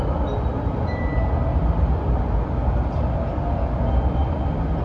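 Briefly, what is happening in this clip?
JR West 700 series Shinkansen train running at speed: a steady, loud running noise with a deep rumble, and faint short high tones that come and go.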